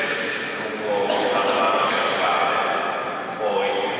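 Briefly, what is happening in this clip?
A priest's voice reciting a prayer of the Mass aloud, amplified and echoing in the large cathedral, in long drawn-out phrases.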